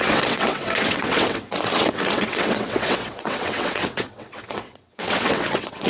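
Thin clear plastic sheeting crinkling and rustling as it is handled and smoothed over a padded vest, in uneven crackly spurts; the sound cuts out briefly about four and a half seconds in.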